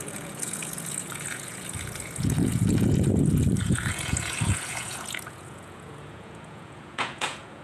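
A thin stream of water pouring into a plastic blender jug onto chopped onion, garlic and ginger, splashing louder in the middle and stopping about five and a half seconds in. Two short sharp clicks follow near the end.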